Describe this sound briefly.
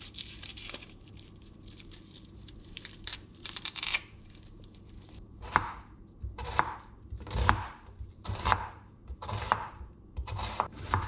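Dry onion skin crackling and tearing in irregular bursts as it is peeled by hand.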